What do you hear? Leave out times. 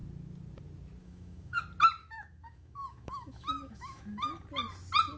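Very young Labrador–golden retriever puppy whimpering.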